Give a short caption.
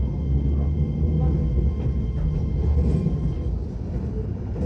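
Keihan 10000 series electric train running on rails.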